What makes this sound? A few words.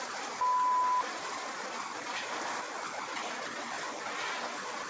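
walnut peeler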